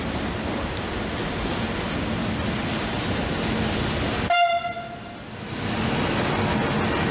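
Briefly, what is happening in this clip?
Container freight train hauled by an FS E.652 electric locomotive passing, with a steady rumble and clatter of wagon wheels on the rails.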